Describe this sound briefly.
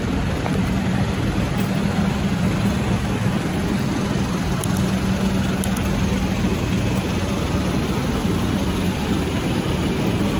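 City street ambience: a steady hum of traffic, with vehicle engines running and idling.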